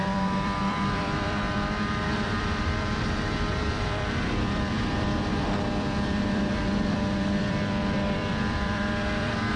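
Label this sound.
snowmobile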